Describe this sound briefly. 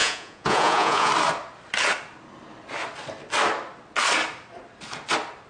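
Small steel trowel scraping mortar off a notched steel trowel and working it along the edge of a foam shower base. About a dozen short scrapes at an uneven pace.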